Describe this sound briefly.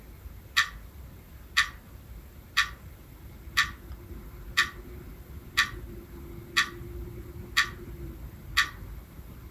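A recording of a clock ticking, played through Creative Pebble V3 USB desktop speakers.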